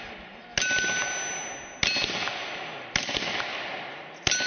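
Revolver fired four times, roughly one shot every second or so, each shot joined by the clang of a hit steel plate target that rings on and slowly fades.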